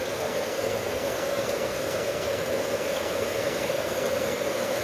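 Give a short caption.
Steady rain falling on a corrugated metal roof and a wet tiled yard, an even, unbroken hiss that does not change.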